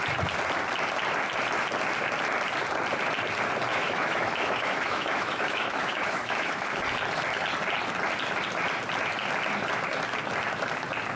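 Audience applauding in welcome, dying away about a second before the end.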